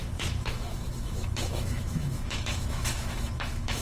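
Chalk writing on a blackboard: a series of faint, sharp, irregular clicks as the chalk taps and strokes out a line of text.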